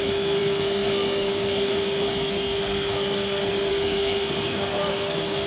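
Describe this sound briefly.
Pneumatic four-spindle CNC router running, with a steady whine from its spindle over the rushing hiss of its dust extraction.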